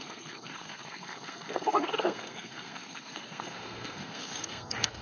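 Creek water rushing steadily, with a short wavering squeal-like cry about one and a half seconds in and a couple of sharp clicks near the end.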